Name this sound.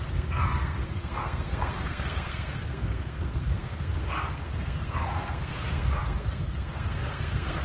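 ocean waves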